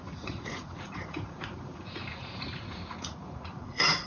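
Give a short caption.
Knife and fork cutting through crusty sourdough toast on a ceramic plate.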